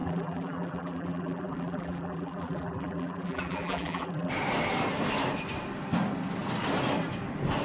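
An engine running steadily under the work of a circus tent teardown, with louder bursts of scraping and rustling from about three and a half seconds in.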